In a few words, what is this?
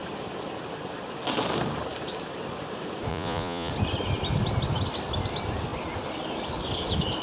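bird wings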